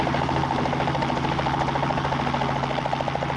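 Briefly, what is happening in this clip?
Robinson R44 Raven II helicopter running on the ground, its Lycoming IO-540 six-cylinder engine and rotor making a loud, steady hum.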